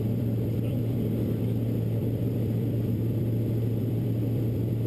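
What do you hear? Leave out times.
Beech 1900D's twin Pratt & Whitney PT6A-67D turboprop engines and propellers droning steadily, heard inside the cockpit: a strong, even low hum from the propellers over the engine and airflow noise.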